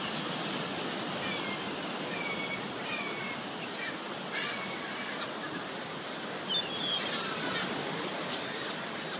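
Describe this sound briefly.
Surf breaking and washing up a sandy, rocky beach: a steady rush that swells and eases.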